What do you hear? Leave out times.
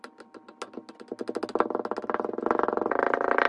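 Purple foam cubes being pressed down into a glass by a wooden tamper. After a few short taps, a run of ticks from the foam speeds up into a loud squeaky creak.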